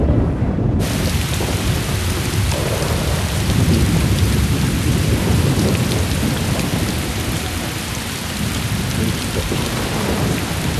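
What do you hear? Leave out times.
Heavy downpour with rolling thunder. The rain hisses steadily while the thunder rumbles low, breaking into a few louder claps.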